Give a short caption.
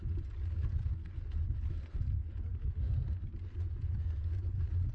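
Mountain bike climbing a cobblestone road, heard through a handlebar-mounted camera: a steady low rumble with rattling from the tyres and bike shaking over the cobbles.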